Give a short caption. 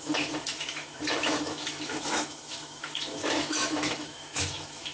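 Hot oil sizzling in a frying pan on a gas stove, with scattered clinks and scrapes of a metal spoon against the pan as the pieces are turned.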